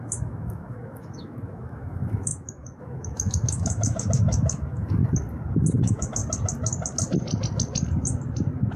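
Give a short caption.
Small songbirds chirping in short, rapid trills.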